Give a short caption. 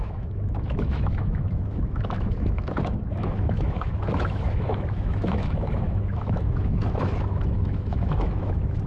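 Wind buffeting the microphone on a kayak, with water lapping against the hull and many irregular small knocks and splashes.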